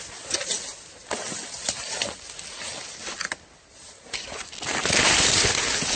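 Dry corn leaves and stalks rustling and crackling as someone pushes through a dried-out cornfield, in uneven bursts, briefly quieter about three and a half seconds in and loudest near the end.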